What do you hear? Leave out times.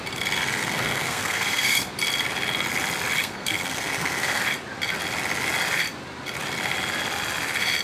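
Steel knife blade ground against a running belt grinder's abrasive belt to shape a distal taper.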